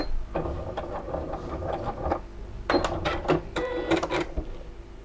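Electric domestic sewing machine running, stitching a narrow zigzag around the edge of a fused fabric appliqué, with a few sharp clicks past the middle.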